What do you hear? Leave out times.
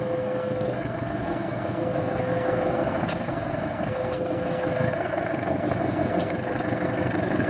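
Diesel-electric locomotive running as it approaches with its passenger train, its engine and the rolling wheels growing louder, with sharp clicks from the wheels over the track.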